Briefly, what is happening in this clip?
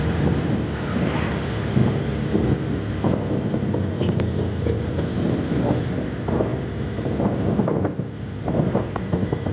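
Outdoor ambience: wind rumbling and buffeting on a phone microphone over general street and crowd noise.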